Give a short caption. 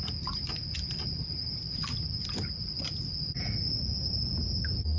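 Steady, high-pitched trill of night insects, with scattered light clicks and splashes from raccoons moving in a plastic kiddie pool.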